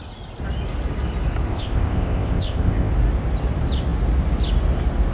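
Steady low rumble of outdoor background noise, with a small bird's short, high, falling call repeated five times, about 0.7 s apart.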